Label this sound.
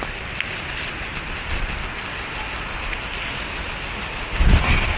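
rooster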